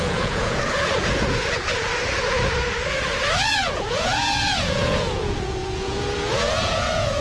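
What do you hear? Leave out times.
FPV racing quadcopter's brushless motors and three-blade propellers whining, heard from the onboard camera, the pitch rising and falling as the throttle changes.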